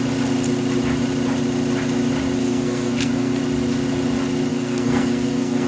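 A steady low hum, with a few faint ticks of small pliers working thin craft wire, one about three seconds in and another near the end.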